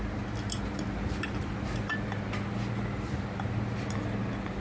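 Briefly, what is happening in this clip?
Light metallic clinks and taps of tools and parts being handled on a Juki industrial sewing machine.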